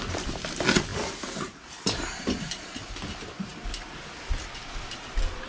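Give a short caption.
Handling noise of plastic snorkel fins being carried.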